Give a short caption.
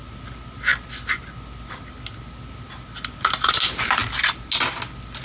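A handheld EK Success scalloped square paper punch cutting through a strip of patterned cardstock.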